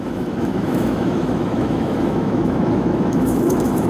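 Steady rushing noise from a Pit Boss tabletop pellet grill running hot, with a few light clicks of metal tongs against the grate near the end.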